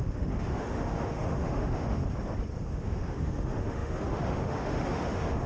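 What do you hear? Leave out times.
Wind rushing over the microphone of a camera on a moving Suzuki DR350SE trail bike, mixed with the bike's single-cylinder four-stroke engine running under way. The noise is steady, with no gear changes or breaks.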